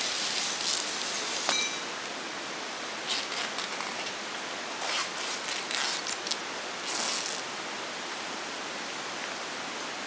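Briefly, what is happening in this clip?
Steady rush of a river running through the background.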